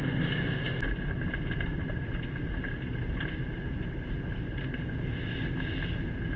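Car cabin noise while driving slowly: a steady low rumble of engine and tyres, with a few faint ticks.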